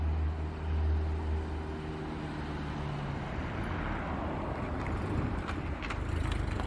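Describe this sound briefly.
Jet airliner on final approach.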